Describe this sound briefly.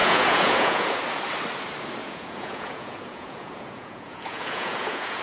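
Ocean surf breaking and washing onto a sandy beach.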